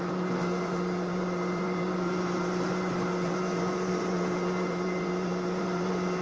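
Rotovac rotary carpet extraction head spinning on carpet under truck-mount vacuum suction: a steady motor hum with a continuous airy suction hiss.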